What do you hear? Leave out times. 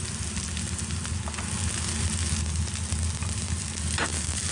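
Garlic and onion sizzling in hot olive oil in a pan, stirred with a spatula that scrapes and clicks against the pan now and then.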